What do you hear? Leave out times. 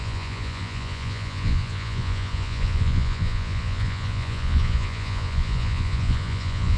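Steady rushing splash of a pond's spray fountain.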